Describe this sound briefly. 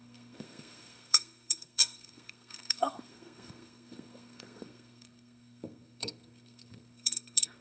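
Sheet-metal chip shield scraping and sliding over the cast-iron saddle of a milling machine as it is fitted by hand, with metal-on-metal clinks and knocks.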